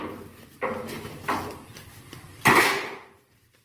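Corrugated iron roofing sheets being handled and moved, clattering and scraping four times, the loudest about two and a half seconds in.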